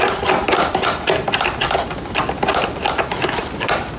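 Light, irregular clicks and taps of small plastic parts being handled on a GoPro Max 360 camera.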